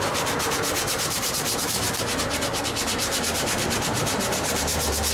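A paintbrush scrubbing oil paint onto stretched canvas in short, quick hatching strokes: a rhythmic rubbing, about six or seven strokes a second, as an underlayer of colour is laid into the clouds.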